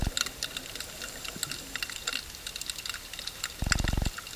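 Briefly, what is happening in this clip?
Underwater ambience: a constant fine crackle of tiny clicks.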